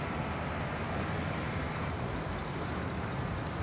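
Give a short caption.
Steady rumble of car engines running, mixed with general outdoor noise.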